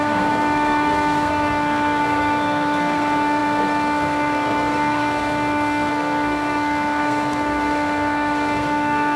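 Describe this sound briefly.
Electric motor and propeller of a Theory Type W RC flying wing heard from its onboard camera: a steady whine with air rushing past.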